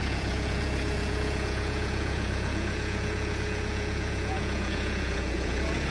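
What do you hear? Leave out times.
Kubota M5660 farm tractor's diesel engine running steadily as the tractor drives away, a low even drone.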